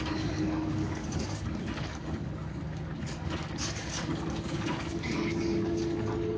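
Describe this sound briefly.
Steady engine drone and road noise heard from inside a moving vehicle at cruising speed.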